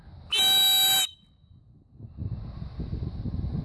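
A single loud blast on a dog-training whistle, a steady pitched tone lasting under a second: the stop signal telling the running dog to halt and sit. A low rumbling noise follows in the second half.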